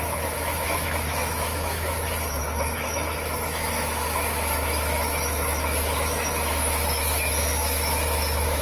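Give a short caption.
Komatsu bulldozer's diesel engine running with a steady low drone while its steel crawler tracks clank and squeal as it pushes stone.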